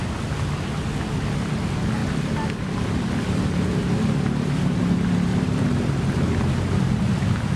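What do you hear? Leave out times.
Fountain water splashing and rushing as a steady hiss.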